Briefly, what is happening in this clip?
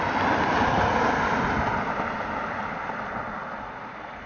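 BMW E39 525d's 2.5-litre straight-six turbodiesel driving past.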